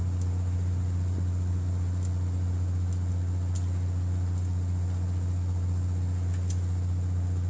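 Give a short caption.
A fishing boat's engine running steadily, a constant low hum, with a few faint ticks.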